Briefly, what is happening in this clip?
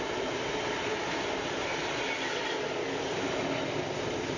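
Freight train of bogie hopper wagons running past close by at speed: a steady, loud noise of steel wheels on the rails, with a faint steady hum.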